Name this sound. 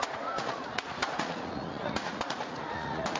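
firecrackers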